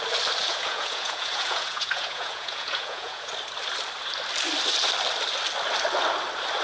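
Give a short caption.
Water splashing and sloshing around a herd of Cape buffalo wading and drinking at a waterhole, in short irregular bursts over a steady high hiss.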